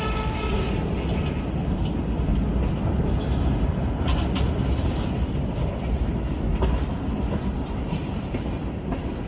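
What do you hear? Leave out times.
Freight cars rolling past at close range: a steady rumble of steel wheels on the rails.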